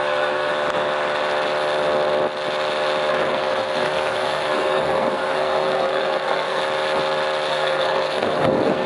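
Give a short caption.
Kawasaki Ninja 150RR's single-cylinder two-stroke engine running at steady riding revs, heard from the rider's own bike on the move.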